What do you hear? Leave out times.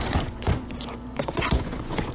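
A cardboard parts box being cut open with a key and handled.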